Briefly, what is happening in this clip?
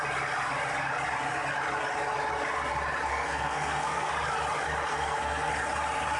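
Old Belarus tractor diesel engine running steadily, belt-driving a flour mill (aata chakki) as it grinds grain into flour. A loud, even mechanical noise.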